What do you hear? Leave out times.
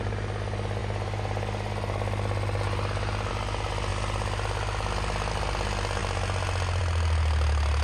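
John Deere tractor's diesel engine running steadily under load while pulling a cultivator through ploughed soil.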